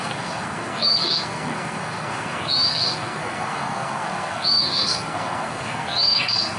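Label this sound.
bird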